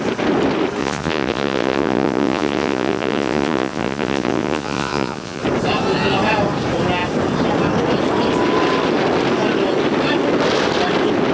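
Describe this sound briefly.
Steady wind buffeting the microphone on an open beach, with faint snatches of distant voices.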